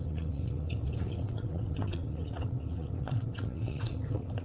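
A person biting into a shrimp quesadilla and chewing it, with small irregular clicks of chewing.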